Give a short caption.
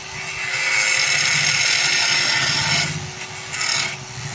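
Bosch GWS 8-100 CE angle grinder running at a low speed setting, its motor humming steadily while the disc cuts into thin sheet metal in a series of short passes.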